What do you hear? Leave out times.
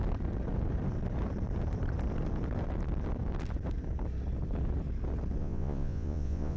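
Loud, steady low rumble with wind buffeting the microphone.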